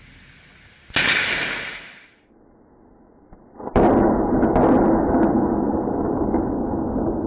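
Thunderclap from a very close lightning strike: a sharp crack about three and a half seconds in, at the flash, then a loud continuous rumble. About a second in, a brief loud hiss comes and fades.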